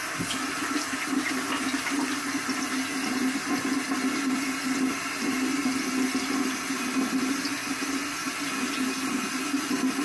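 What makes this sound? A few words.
water tap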